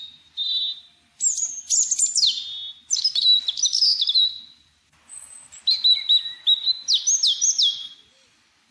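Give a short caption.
Songbird singing in a run of varied phrases of quick chirps and high whistled notes, some fast down-slurred notes repeated in quick series.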